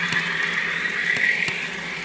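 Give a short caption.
N scale FPA-4 diesel locomotive model running with its onboard sound decoder playing diesel engine sound through a tiny speaker. There is a steady low hum and a few light clicks as the train rolls along.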